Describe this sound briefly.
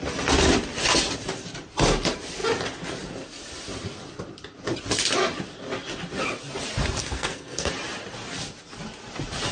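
Cardboard box being cut and torn open by hand: irregular tearing, scraping and knocking of corrugated cardboard and packing tape, with some louder sharp rips and bumps.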